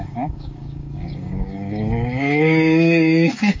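A cow mooing: a low, drawn-out hum that swells into a loud call lasting over a second before breaking off near the end, with a second call starting just as it ends.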